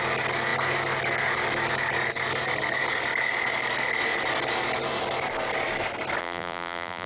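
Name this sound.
milling machine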